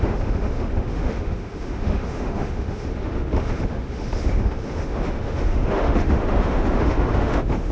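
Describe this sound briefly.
Wind buffeting the microphone, with water slapping against the hull of a small fibreglass boat on choppy water.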